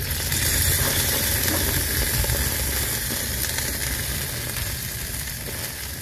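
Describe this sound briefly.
Burgers and marinated chicken sizzling on a small charcoal-style grill over a sheet of aluminum foil.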